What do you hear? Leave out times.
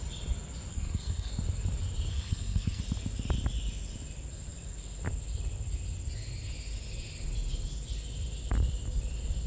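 Outdoor garden ambience.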